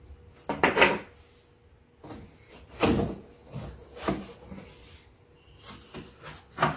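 Cardboard box being opened by hand, its top flaps pulled up and folded back: several separate knocks and scrapes of cardboard, the loudest about a second in and about three seconds in.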